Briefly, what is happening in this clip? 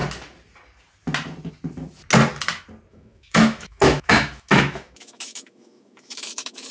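Electric staple gun firing staples through upholstery fabric into an MDF cushion base.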